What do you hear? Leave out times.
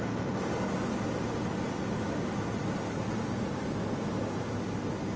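Cabin noise of a single-engine Cessna landing: steady engine and propeller noise that slowly eases off as the throttle comes back.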